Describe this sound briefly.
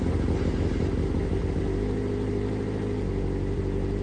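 Rear Vauxhall C20LET 2.0-litre turbocharged four-cylinder engine running just after firing up, held on a little throttle.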